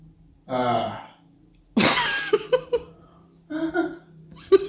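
A person's voice in short bursts of vocal sounds and exclamations with no clear words, the loudest about two seconds in, with quiet gaps between.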